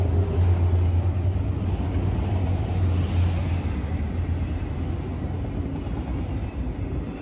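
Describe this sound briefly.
Freight train of autorack cars rolling past close by.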